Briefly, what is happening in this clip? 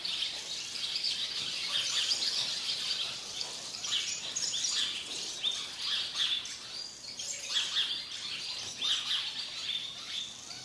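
Birds chirping continuously, many short high calls overlapping in a busy chatter.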